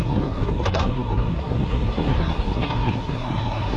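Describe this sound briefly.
Wind buffeting the microphone on a small boat on the water, a dense low rumble, with a thin steady tone running underneath.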